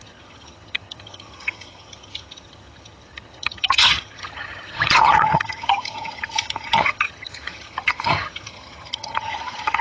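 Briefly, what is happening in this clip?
Underwater water sounds.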